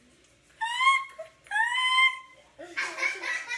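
Two short, high-pitched rising whines about a half and one and a half seconds in, then a woman laughing near the end.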